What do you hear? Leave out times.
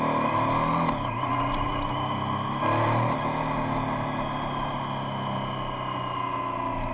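Triumph Street Triple's three-cylinder engine running as the bike is ridden.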